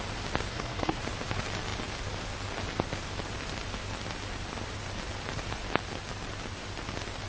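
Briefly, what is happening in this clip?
Steady hiss with a low hum and irregular clicks and crackles: the surface noise of an old film soundtrack, with nothing else on it.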